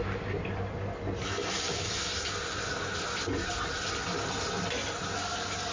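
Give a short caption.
Kitchen faucet running water over dishes being rinsed in the sink.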